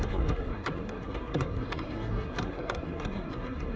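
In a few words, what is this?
clicks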